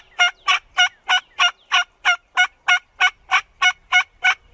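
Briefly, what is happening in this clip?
Turkey yelping.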